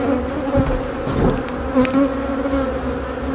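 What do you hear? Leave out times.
Honey bees from an opened colony buzzing in a steady drone, with individual bees now and then flying close past, their buzz briefly louder and bending in pitch.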